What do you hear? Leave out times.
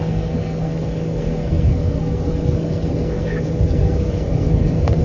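Wild birds calling in three bouts of short, quick chirps.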